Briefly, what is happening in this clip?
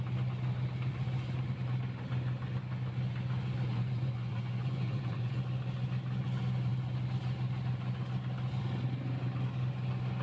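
Rice combine harvester's diesel engine running at a steady, unbroken drone as the machine travels slowly along a road.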